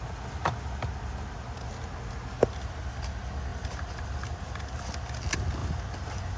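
Tools and plastic parts being handled in a plastic tool case: scattered clicks and knocks, one sharper knock a little under two and a half seconds in, over a steady low rumble.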